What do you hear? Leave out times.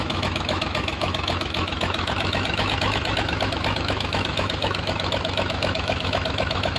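Percival Prentice's six-cylinder de Havilland Gipsy Queen piston engine idling with its propeller turning.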